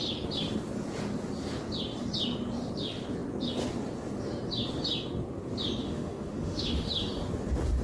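A songbird calling over and over: short, high notes that slur downward, many of them in quick pairs, about one to two a second.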